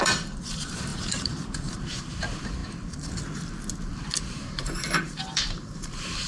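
Scattered light clicks and clinks of pliers working the handbrake cable's end fitting at a rear brake caliper, squeezing the cable's plastic retaining barbs to free it.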